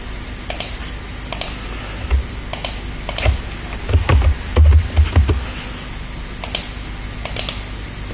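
Irregular sharp clicks of a computer mouse and keyboard, with a short cluster of dull knocks around the middle, the loudest about four and a half seconds in.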